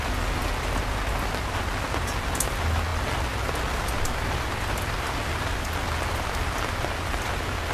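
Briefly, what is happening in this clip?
Steady rain.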